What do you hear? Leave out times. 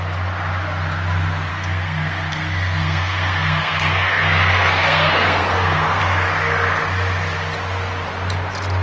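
Small waves of the sea washing onto a sandy beach.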